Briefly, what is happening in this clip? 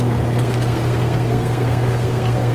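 Three-week-old kittens mewing.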